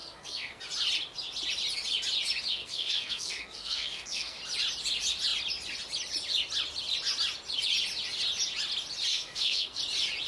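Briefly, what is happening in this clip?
Songbirds singing and chirping: a dense, continuous chatter of quick high notes with no pauses.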